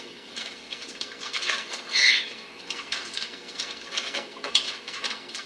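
Plastic bag crinkling and rustling in a run of irregular crackles, with one louder crackle a little over one and a half seconds in, as a brined raw chicken is worked out of a small plastic bag in a sink.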